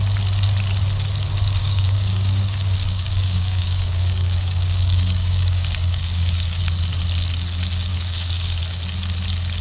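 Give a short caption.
Steak sizzling steadily in a cast iron skillet over a wood fire, with a steady low rumble underneath.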